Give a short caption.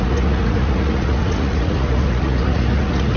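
Soy milk poured from a carton into a plastic measuring scoop and tipped over rolled oats in a bowl: faint liquid pouring with a few small clicks, over a steady low hum.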